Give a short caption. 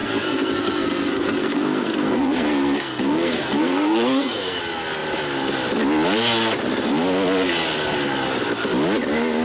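2016 KTM 250 XC two-stroke dirt bike engine heard on board while ridden hard, its pitch climbing and falling over and over as the throttle is opened and shut.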